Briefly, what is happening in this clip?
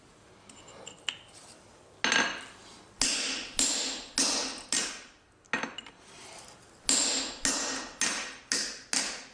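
Hand hammer striking hot steel on an anvil, in runs of quick blows with short pauses between them, each blow leaving a brief metallic ring.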